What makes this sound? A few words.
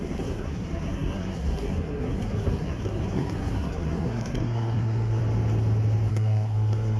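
bus engine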